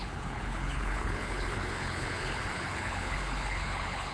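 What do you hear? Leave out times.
A road vehicle passing by.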